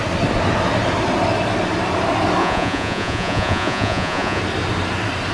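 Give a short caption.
Twin jet engines of an Azul Embraer E-Jet airliner running at low power as it taxis, a steady engine drone with a hum underneath.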